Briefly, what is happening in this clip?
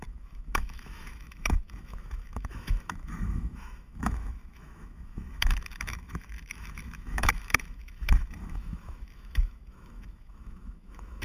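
Ice axe picks and crampon points striking and scraping into waterfall ice during a climb: sharp, irregular impacts, some in quick clusters, over rustling of gear and clothing.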